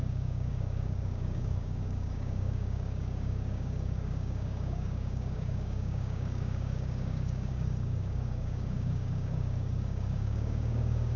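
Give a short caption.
Small tiller-steered outboard motor running steadily under way on a duck boat.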